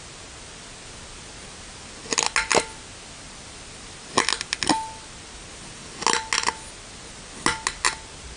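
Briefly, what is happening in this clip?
Metal tongs pushing down through kinetic sand and clinking on a glass plate.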